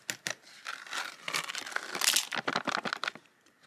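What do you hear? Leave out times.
Hard wax beads being poured out of a crinkly plastic bag into a metal wax-warmer pot: a dense rush of pellets and rustling.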